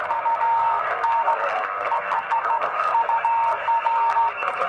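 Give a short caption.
Morse code (CW) signal received on the 40-metre band through a Yaesu portable transceiver's speaker: a single steady tone keyed on and off in dots and dashes over a constant band-noise hiss.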